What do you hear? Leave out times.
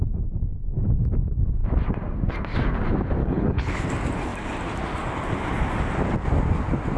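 Wind buffeting a handheld phone's microphone, a loud, uneven low rumble.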